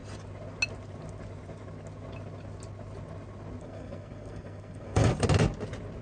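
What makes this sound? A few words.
dishes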